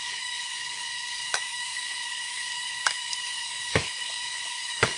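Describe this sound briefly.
Bamboo shoot being peeled by hand.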